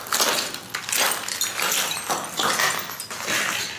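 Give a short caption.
Footsteps crunching and scraping over a floor strewn with rubble and broken debris.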